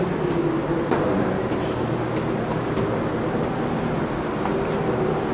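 Steady low mechanical hum with a rushing noise under it, and one sharp knock about a second in.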